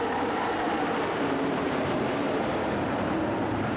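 A pack of stock race trucks' engines running together at racing speed, a steady, loud, dense drone of many engines at once.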